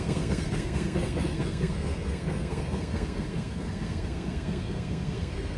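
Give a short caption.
Freight train rolling past, its cars making a steady noise on the rails.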